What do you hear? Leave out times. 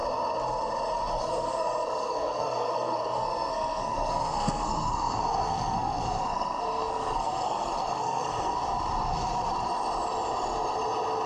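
Heng Long T-90 1/16 RC tank: a few light clicks.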